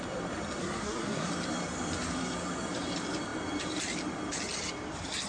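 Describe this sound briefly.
TTC CLRV streetcar rounding a tight loop curve at low speed. A low motor hum is heard.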